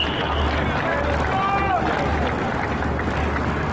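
The tail of a referee's whistle blast, cut off a moment in, then scattered shouts and calls from players and spectators at an outdoor football game.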